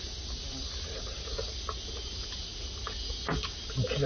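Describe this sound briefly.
A steady, high-pitched chorus of insects, with scattered sharp clicks of chopsticks and spoons against stainless steel bowls.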